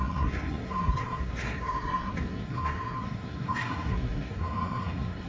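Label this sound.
reversing alarm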